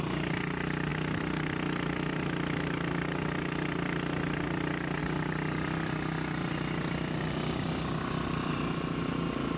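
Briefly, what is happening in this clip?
Motorcycle engine running steadily while riding along, heard from the rider's position.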